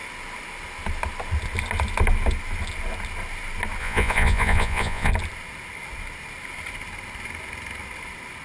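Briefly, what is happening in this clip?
Steady rush of river rapids.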